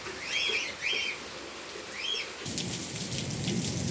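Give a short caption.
Heavy rain falling on a yard, a dense, steady patter of drops striking the ground.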